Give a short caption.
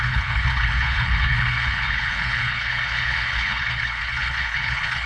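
Concrete pump truck running steadily while it pumps concrete through the boom hose, a loud, even machine noise with a deep rumble under it.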